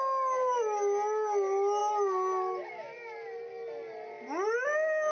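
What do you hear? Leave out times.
A pack of wolves howling in chorus from a recording, several overlapping howls at different pitches.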